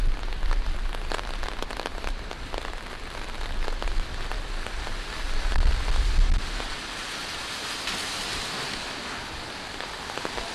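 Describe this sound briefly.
Steady rain falling and splashing on a wet city street.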